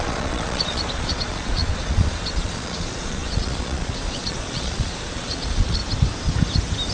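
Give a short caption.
Outdoor summer ambience: a steady scatter of short, high chirps from insects.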